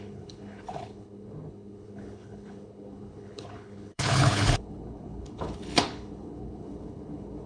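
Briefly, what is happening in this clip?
Quick scrubbing strokes of a long brush in a plastic tub of soapy water, with a few knocks of plastic.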